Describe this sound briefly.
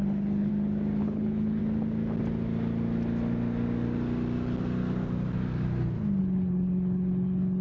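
Mercedes-Benz S55 AMG's 5.4-litre V8 heard from inside the cabin under way.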